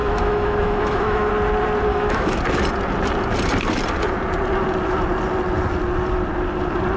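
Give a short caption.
Fat-tire e-bike motor whining steadily under way, with tyre and wind rumble underneath.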